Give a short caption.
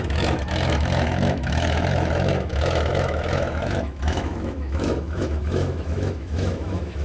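A car engine running, with people talking nearby.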